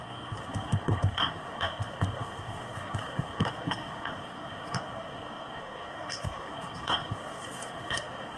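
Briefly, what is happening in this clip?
Wire potato masher pressing cooked potato in a stainless steel bowl.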